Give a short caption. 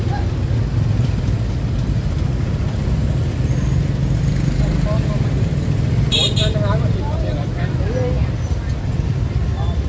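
Busy street-market ambience: a steady low rumble of traffic and motorbikes with scattered voices of vendors and shoppers.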